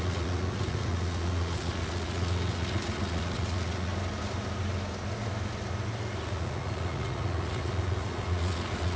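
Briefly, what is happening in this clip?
BNSF diesel-electric freight locomotives running under way, a steady low engine rumble that swells and eases slightly.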